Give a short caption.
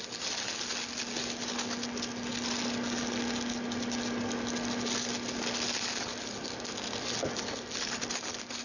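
Thin plastic cling film crinkling and rustling as hands handle and fold it, irregular and on and off.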